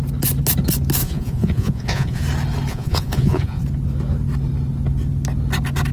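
A coin scratching the coating off a scratch-off lottery ticket in short, quick strokes, pausing for a couple of seconds midway. A steady low hum runs underneath.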